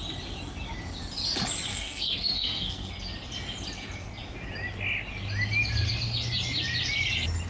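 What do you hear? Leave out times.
Songbirds singing and calling, with many short chirps and fast rattling trills.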